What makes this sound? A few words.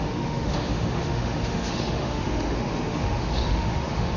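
bird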